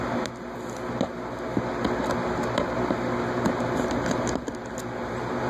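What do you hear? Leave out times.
Small precision screwdriver clicking against the screws and plastic back housing of a Samsung Galaxy S as the screws are backed out.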